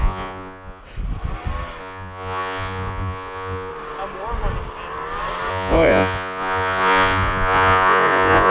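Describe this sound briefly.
Snowmobile engine revving as the sled pulls away and is ridden across the snow, its pitch rising and falling over and over.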